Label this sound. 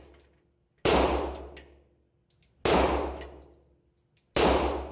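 pistol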